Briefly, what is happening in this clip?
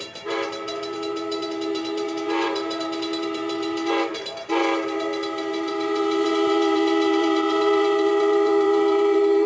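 Passenger train's multi-tone air horn sounding the grade-crossing pattern: long, long, short.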